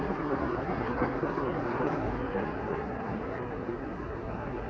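Steady rushing of sea waves washing against a rock breakwater, with wind noise on the microphone.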